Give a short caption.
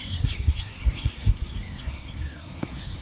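Songbirds chirping and trilling continuously over gusts of wind buffeting the microphone.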